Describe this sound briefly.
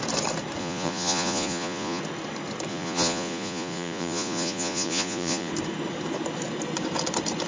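A machine running steadily, with irregular sharp clicks and clatter over it.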